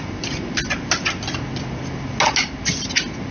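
A deck of tarot cards being shuffled in the hands: irregular soft clicks and slaps of cards against each other, a few per second with a short gap in the middle.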